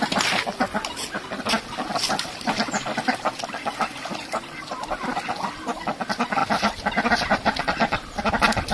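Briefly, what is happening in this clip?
Domestic ducks quacking and chattering in a run of short, rapid, repeated calls.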